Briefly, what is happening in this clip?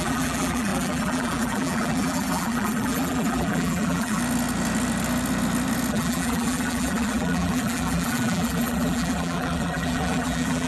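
Small engine of a Pansy walk-behind mini cultivator starting: a couple of short bursts.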